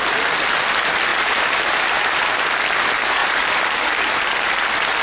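Studio audience applauding steadily, with laughter.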